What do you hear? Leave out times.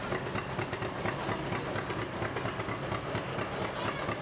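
Antique John Deere two-cylinder tractor engine pulling a weight-transfer sled under load, its exhaust firing in a fast, even popping rhythm.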